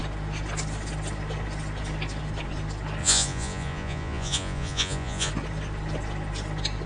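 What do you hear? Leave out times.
Close-miked eating sounds of noodles being chewed and slurped: scattered wet smacks and clicks.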